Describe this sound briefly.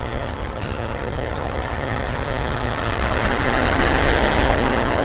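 Street traffic.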